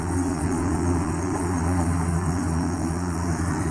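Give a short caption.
Outdoor evening ambience: insects chirring steadily.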